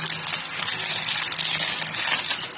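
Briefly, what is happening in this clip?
Thin clear plastic packaging crinkling and crackling as it is handled and unwrapped by hand.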